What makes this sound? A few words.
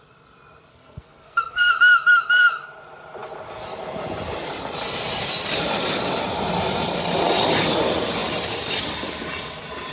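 train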